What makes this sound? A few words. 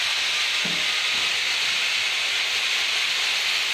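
hiss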